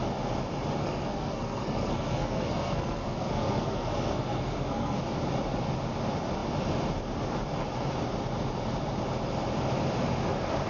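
Steady engine and tyre noise of a moving car, heard from inside the cabin, with a constant low hum.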